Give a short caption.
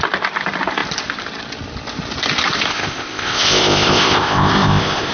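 A fire-killed tree being felled: wood cracking and snapping as it tips over.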